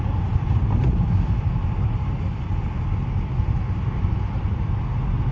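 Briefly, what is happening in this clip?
Steady road and engine noise heard from inside a car cruising on a highway: a continuous low rumble of tyres and engine, with no sudden events.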